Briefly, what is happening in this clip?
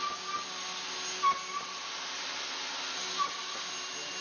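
Kitamura Mycenter HX250G horizontal machining center running its spindle at high speed with an end mill machining a metal block.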